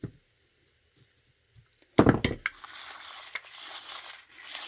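Small metal tools and parts clattering on a workbench: one loud clatter about two seconds in, then steady rattling and scraping as they are rummaged through.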